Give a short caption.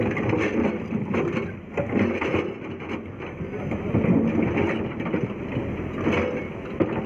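Tracked excavator at work: large rocks crunching and cracking against each other and the steel bucket as it pushes them into place, with repeated knocks throughout over the running machine.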